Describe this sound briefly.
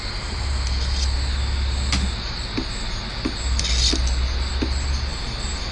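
Portabee 3D printer's extruder stepper motor feeding filament through the hot end: a faint, steady high whine with soft ticks.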